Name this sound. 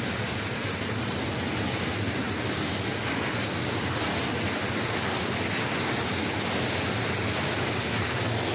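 freight train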